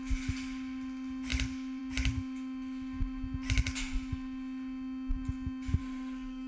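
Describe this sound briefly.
A steady electrical hum, one low tone with overtones, holding level throughout, with scattered clicks and knocks over it.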